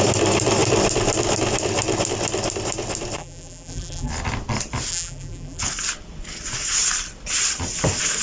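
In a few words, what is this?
sewing machine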